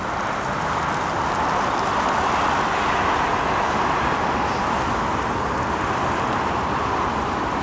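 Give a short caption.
Steady road noise of tyres on wet asphalt, swelling and easing slowly, with a few faint clicks.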